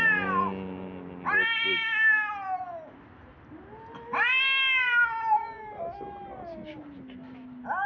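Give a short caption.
Two male cats in a territorial standoff, a tabby and a black-and-white, trading long drawn-out yowls that rise and fall in pitch, about five loud ones in turn.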